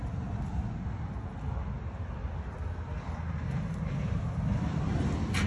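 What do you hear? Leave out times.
Wind buffeting the microphone: a gusty low rumble that grows louder.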